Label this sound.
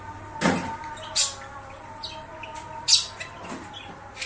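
budgerigar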